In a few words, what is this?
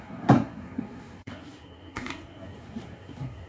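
plastic bag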